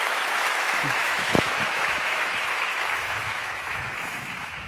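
Audience applauding, dying away near the end, with one brief knock about a second in.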